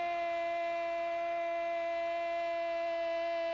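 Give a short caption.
A radio football commentator's long goal cry.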